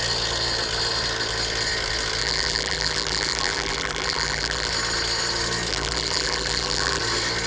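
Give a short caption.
Small two-stroke mini tiller (garden cultivator) engine running steadily.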